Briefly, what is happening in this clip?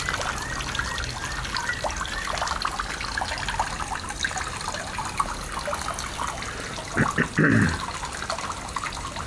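Steady trickle of filtered water from a small pond pump falling back into a garden pond. Four loud brief noises break in.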